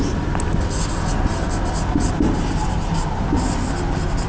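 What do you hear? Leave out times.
Marker pen writing on a whiteboard: faint scratching strokes and small taps as words are written out.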